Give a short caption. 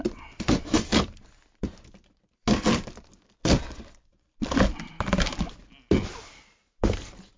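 A pocket knife slitting the packing tape and cardboard flaps of a shipping box.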